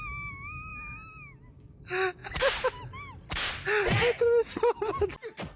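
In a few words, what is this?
human voice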